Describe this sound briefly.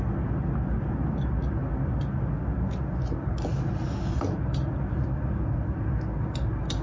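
Scissors slitting the cellophane shrink-wrap on a phone box: scattered small clicks and plastic crinkles.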